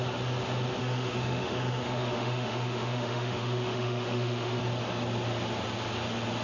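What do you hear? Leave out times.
The Twin Otter's two Pratt & Whitney PT6A turboprop engines and propellers, heard from inside the cockpit: a loud, steady drone with a beating propeller hum.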